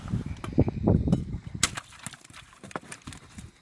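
Dull thumps and knocks against the wooden boat, heavy in the first two seconds and then a few sharp clicks, as a caught caiman is held down with a snare pole on the boat floor.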